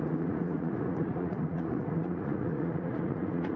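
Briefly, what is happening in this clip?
Steady engine and airflow noise inside a jet airliner cabin in flight, an even rush with most of its weight low, and a few faint ticks over it.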